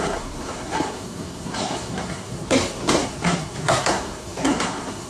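Kitchen utensils clattering and knocking as they are handled and set down. The knocks start sparse and come thick and sharp about halfway through, over a low steady hum.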